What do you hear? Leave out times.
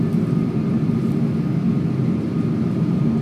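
Steady cabin noise inside an Airbus A330-300 while it taxis: an even low rumble from the jet engines at taxi power, with a thin, steady high whine over it.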